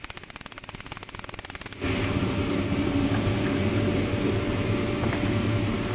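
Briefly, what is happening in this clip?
Cremation furnace's burner and blower fans running: a steady rush of air and flame.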